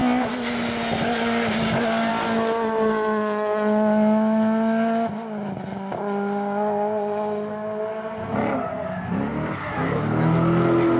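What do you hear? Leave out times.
Hill-climb race cars' engines revving hard through hairpin bends, the pitch climbing and falling again and again with throttle lifts and gear changes, with tyre squeal as the cars slide through the turns.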